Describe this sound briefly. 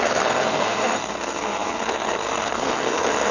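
Motorcycle riding on the road: engine running under heavy wind rush on the bike-mounted camera.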